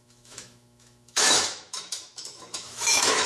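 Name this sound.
hand tools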